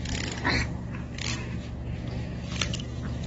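A quiet room with a low steady hum and a few faint, brief clicks and rustles, about four, scattered through the moment.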